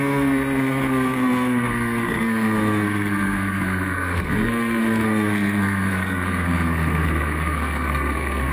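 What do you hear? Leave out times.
Pit bike engine heard from an onboard camera, its revs falling slowly.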